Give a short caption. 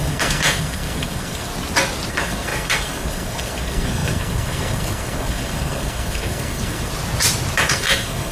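Steady rain hiss with patches of low rumble, and sharp clicks and taps scattered irregularly throughout.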